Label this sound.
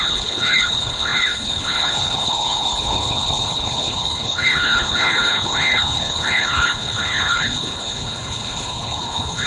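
crow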